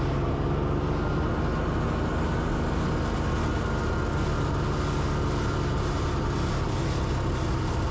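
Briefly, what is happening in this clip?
Engine of a small off-road vehicle running at a steady cruising speed as it travels across the ice.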